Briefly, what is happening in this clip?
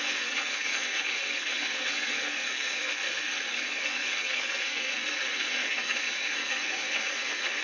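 Handheld gas torch burning with a steady hiss while it heats a copper refrigerant pipe joint for brazing.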